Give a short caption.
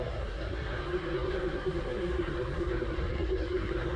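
Kugoo G-Booster electric scooter riding: a tonal motor whine over a steady low wind and road rumble.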